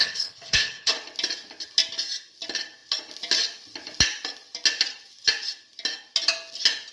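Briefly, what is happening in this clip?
Spoon stirring and scraping sliced onion, shallots, garlic and ginger frying in oil in a stainless steel pot: quick repeated scrapes over a sizzle.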